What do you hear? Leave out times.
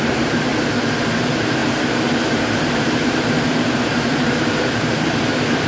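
Saurer Zinser 72 XL ring spinning frame running, its spindles turning at speed: a loud, steady machine hum with a few constant tones that does not change.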